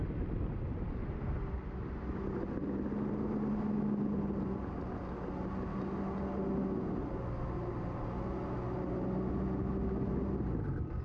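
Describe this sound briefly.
Cat D5K crawler dozer's diesel engine working under load while pushing dirt. It runs steadily.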